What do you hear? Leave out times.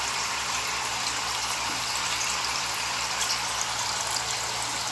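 Aquarium water trickling and bubbling steadily, with a low steady hum underneath.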